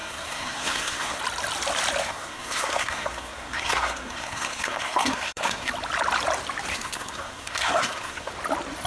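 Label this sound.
water splashing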